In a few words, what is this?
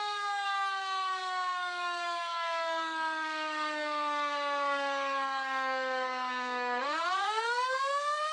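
siren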